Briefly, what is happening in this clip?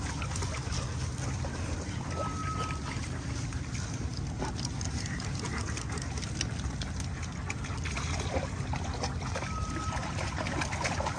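Several dogs splashing and wading in a shallow muddy puddle, with water trickling and many small irregular splashes.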